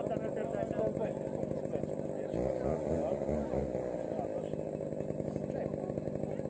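Two-stroke chainsaw engine running steadily, revved up and back down twice, about two and a half seconds in and again near the end, with men's voices underneath.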